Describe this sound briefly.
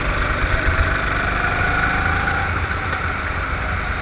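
Go-kart engine heard from on board the kart.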